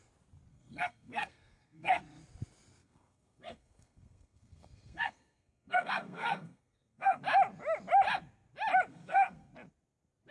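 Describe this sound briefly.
Maremma sheepdog puppies barking: high-pitched yaps in quick runs of several, with short pauses between.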